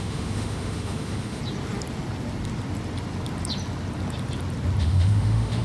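A cat eating wet food from a small bowl: quick, irregular wet clicks and smacks of chewing and licking. Underneath runs a low hum that grows louder about four and a half seconds in.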